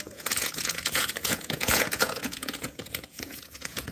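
Wrapper of a Topps Heritage baseball card pack being torn open and crinkled by hand: a dense run of crackles, loudest in the middle and tailing off near the end.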